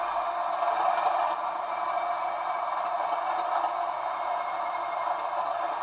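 Steady mechanical hum and rattle from a running model railway, holding even without a break.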